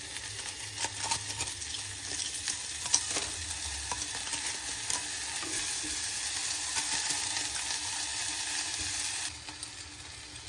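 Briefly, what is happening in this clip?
Frozen sliced meat sizzling in a hot black earthenware pot on a gas burner. A steady hiss runs under scattered clicks and knocks of a utensil against the pot.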